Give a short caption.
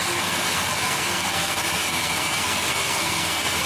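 Chopped garlic frying in hot peanut oil in a pan: a steady, even sizzle that does not let up.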